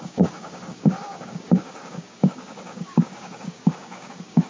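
Pen marking short shading strokes one after another on a writing surface. Each stroke lands as a soft knock, about one every two-thirds of a second, seven in all.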